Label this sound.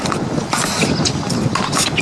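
tennis rally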